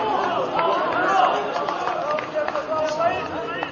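Several men's voices shouting and calling out across the football pitch, overlapping one another, with a sharp knock about three seconds in.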